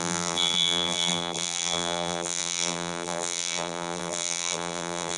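Silicone spatula stirring dry, thin nylon poha (flattened rice flakes) with fried nuts and spices in a stainless steel bowl. Each stroke gives a dry rustling scrape, about one a second.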